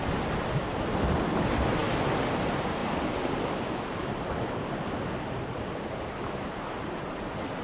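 Sea surf washing over a rock shelf, a steady rush of water with some wind on the microphone. The sound drops out for a moment just after the start.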